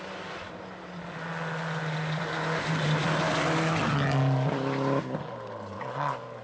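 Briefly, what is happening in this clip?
Rally car engines revving hard through a stage, the pitch climbing under acceleration and dropping at each gear change and lift-off, over several passes joined by abrupt edits.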